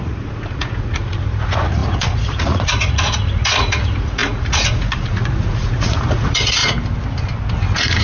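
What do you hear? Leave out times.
Hand tools clinking and clanking against metal, in irregular sharp knocks, while working on the valve covers of a Detroit Diesel 8V92 engine, over a steady low hum.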